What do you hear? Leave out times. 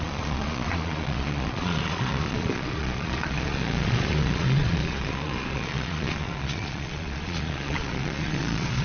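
Road traffic going by close at hand.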